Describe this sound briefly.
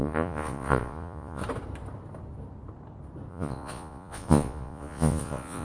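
Irregular knocks, clicks and rattles from handling a handheld router and a plastic base plate on a wooden workbench.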